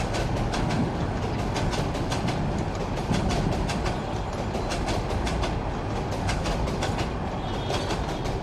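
Container freight train's flat wagons rolling past, wheels clattering over rail joints in a long run of sharp clicks over a steady rumble. The sound cuts off abruptly near the end.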